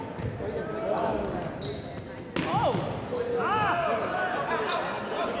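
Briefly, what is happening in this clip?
Basketball game in a gym: many spectators' voices talking and calling out, with sharp knocks of a basketball bouncing on the hardwood court, all echoing in the hall.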